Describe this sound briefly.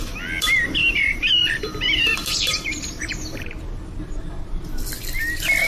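Birds chirping in short, quick calls.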